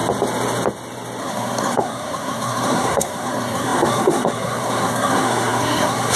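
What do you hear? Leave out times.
A .22 LR pocket pistol, a Jennings J-22, firing.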